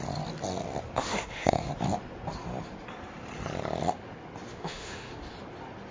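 A pug play-biting a person's hand, making a run of short breathy snorts and growly sounds in irregular bursts, loudest about one and a half seconds in.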